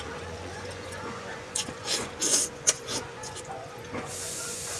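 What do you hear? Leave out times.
Close-up eating sounds of a man eating rice and fish with his hand: faint chewing.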